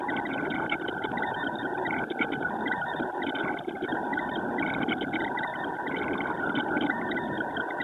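Ender 3D printer running mid-print: a steady mechanical whir from its stepper motors and fans, with a thin whining tone over it.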